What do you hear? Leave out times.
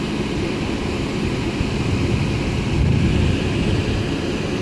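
Outdoor street ambience.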